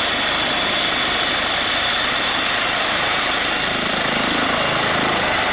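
Eurocopter EC135 trauma helicopter running on the ground with its main rotor turning: a loud, steady rush of turbine and rotor noise with a thin, high turbine whine on top, growing slightly louder in the last couple of seconds.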